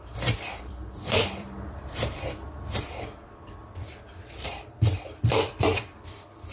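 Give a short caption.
Kitchen knife dicing a red onion on a plastic chopping board.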